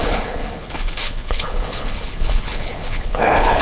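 Cardboard trading cards rustling and sliding against each other as they are leafed through by hand, with a couple of light flicks.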